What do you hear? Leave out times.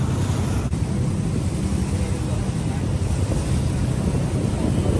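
Motorized tourist boat under way, its engine running steadily, with wind buffeting the microphone and water rushing past the hull.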